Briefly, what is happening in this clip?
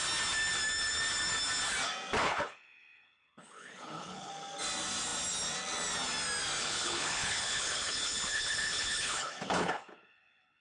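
Kobalt 24V brushless cordless circular saw cutting through a painted wooden door.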